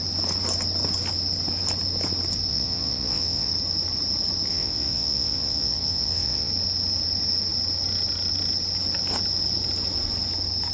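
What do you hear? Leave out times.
A steady, high-pitched insect chorus, crickets chirring in one unbroken note, over a low steady hum.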